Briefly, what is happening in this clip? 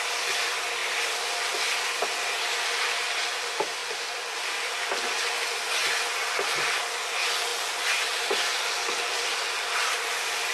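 Chicken pieces and onion-spice paste sizzling in a non-stick frying pan, stirred with a slotted wooden spatula that scrapes and taps against the pan.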